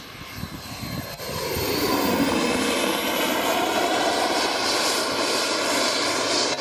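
Twin ATJ-170ti model jet turbines of a large RC jet running at high power in flight: a loud rushing jet whine with a thin high tone rising in pitch. The sound gets much louder about one to one and a half seconds in and stays loud.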